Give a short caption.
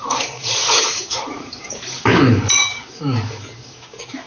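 Metal fork and plastic spoon clinking and scraping against a ceramic bowl, gathering the last fried noodles, in many short irregular clicks.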